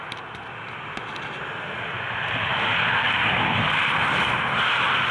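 A vehicle passing on the road, its tyre and engine noise building to its loudest about two and a half to four and a half seconds in, then easing away.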